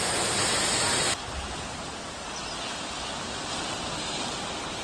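Waterfall plunging into a pool, a steady rushing hiss, that cuts off suddenly about a second in to quieter ocean surf and wind.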